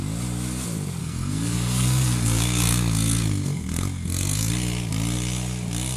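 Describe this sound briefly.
ATV four-wheeler engine revving up and down over and over as it churns through mud.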